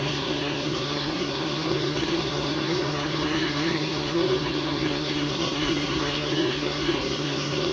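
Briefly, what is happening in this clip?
A truck engine idling steadily with an even, unchanging hum.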